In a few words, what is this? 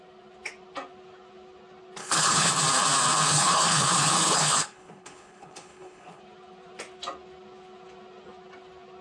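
welder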